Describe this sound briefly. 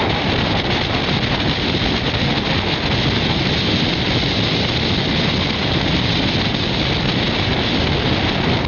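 Race car driving at speed on a circuit, heard through a camera mounted on its bonnet: steady rushing wind on the microphone, with the engine running under load beneath it.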